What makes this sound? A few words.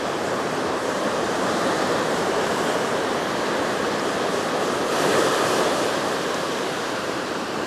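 surf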